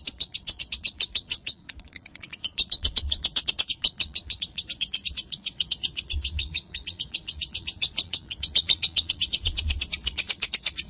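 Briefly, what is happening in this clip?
Lovebird 'ngekek': a long, unbroken, rapid high-pitched chattering trill. Low rumbles come and go underneath.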